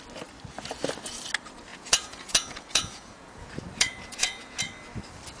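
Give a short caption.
Irregular sharp clicks and light metallic clatter from an old Imperial accordion being handled: its metal buttons and levers are pressed and released and its fittings knock, some clicks leaving a brief faint ring.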